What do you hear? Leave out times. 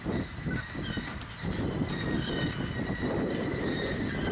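PKP Cargo ET41 twin-section electric locomotive running light past, its wheels squealing in several high tones and knocking over the rails, over a low rumble.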